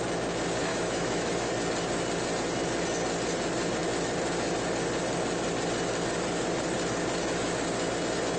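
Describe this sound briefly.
Table saw running and ripping hard lyptus strips fed along the fence: a steady saw noise with the blade cutting through the wood.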